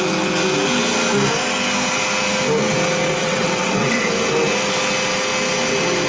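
Small CNC mill running while an end mill cuts aluminium: a steady spindle whine and hiss, with lower motor tones that step up and down in pitch every half second or so.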